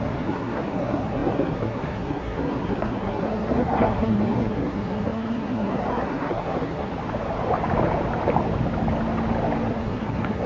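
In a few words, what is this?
water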